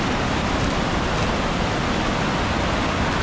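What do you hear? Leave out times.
White-water rapids on the Ganges rushing, a steady, loud hiss of water.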